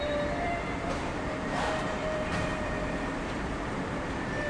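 Subway train sound: a steady rumble with thin whining tones that drift slightly in pitch.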